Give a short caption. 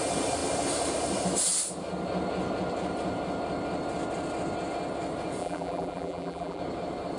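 GB Railfreight Class 66 diesel locomotive, with its EMD two-stroke V12 engine, running as it hauls an empty ballast train away, the sound fading slowly as the box wagons roll past with a steady rumble and clatter.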